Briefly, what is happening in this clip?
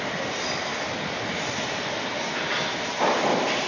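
London Underground S-stock train running over points and curved track, its wheels squealing in thin high tones that waver and glide over the train's steady rumble.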